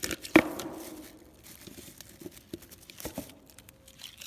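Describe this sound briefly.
Clear plastic mixing cups flexed and squeezed by hand, crackling and giving sharp cracks as a cured epoxy layer inside breaks loose.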